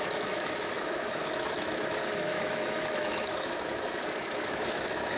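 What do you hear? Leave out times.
Hand chisel cutting into a wooden bed leg spinning on a homemade wood lathe: a continuous scraping, rasping cut with a steady hum from the running lathe underneath.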